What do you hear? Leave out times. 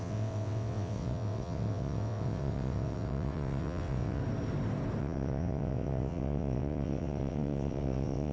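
Turboprop engines of C-130 Hercules transport aircraft running on the ground: a steady low propeller drone under a high turbine whine.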